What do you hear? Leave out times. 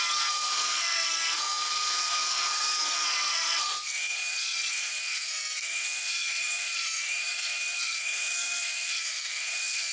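Angle grinder with a sanding disc running with a steady high whine as small wooden sticks are sanded against it.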